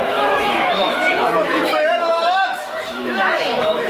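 Several people talking and calling out over one another, the words indistinct: the voices of spectators and players around a football pitch.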